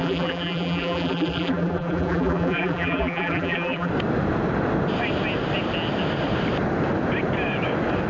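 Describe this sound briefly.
Freight cars rolling across a steel girder railroad bridge: a steady, loud rumble of wheels on rail, with several stretches of short, high-pitched chirping sounds over it.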